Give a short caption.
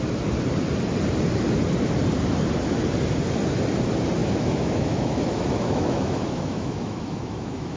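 Ocean surf breaking and washing up a sandy beach.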